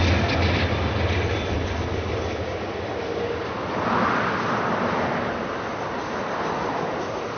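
Amtrak Superliner double-deck passenger cars rolling past, a steady rumble and clatter of wheels on rail. A low drone fades out in the first second, and the wheel noise swells about four seconds in.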